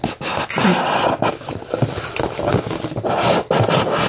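Handling noise from opening a cardboard gift box and its packaging on a table: steady scraping and rubbing with many small knocks and clicks.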